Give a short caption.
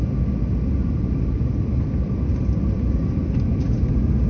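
Steady cabin noise inside an Airbus A321neo: a loud, low rumble of engines and airflow.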